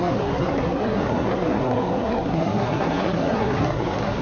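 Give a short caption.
Strong wind blowing steadily across the outdoor nest-camera microphone, a continuous low rushing with no bird calls.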